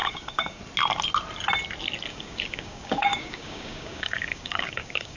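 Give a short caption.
Tea poured from a glass teapot into a tulip-shaped glass: irregular splashing and trickling with light glassy clinks.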